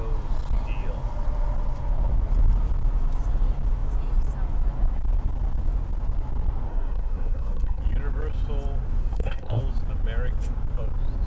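Steady, loud low rumble of road and wind noise heard from inside a car's cabin cruising at highway speed.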